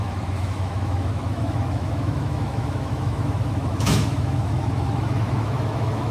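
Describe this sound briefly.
Train running.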